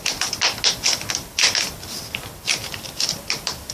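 Stiff sheets of paper, glued together, crackling and rustling as they are folded and creased by hand: a run of sharp, irregular crackles, the loudest about one and a half seconds in.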